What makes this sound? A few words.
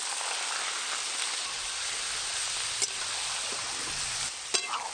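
frying meat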